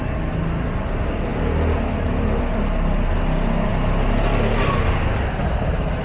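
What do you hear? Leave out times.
Street traffic close by: car and motorbike engines running in a narrow street, a steady low rumble with an engine hum.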